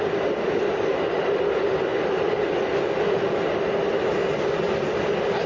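Vintage Low-V IRT subway car running on the track, heard from inside the car: a loud, steady rumble with a constant drone underneath.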